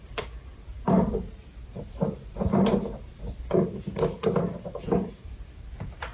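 Handling of a small glass essential-oil bottle: a series of light knocks and clicks as it meets a wooden tabletop and its plastic screw cap is taken off.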